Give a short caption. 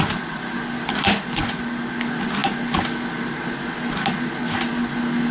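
Throttle grip of a 1983 BMW R65, engine off, twisted open and let spring back over and over on new throttle cables, with a sharp click at each end of its travel.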